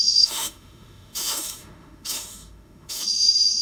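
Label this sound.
servo motor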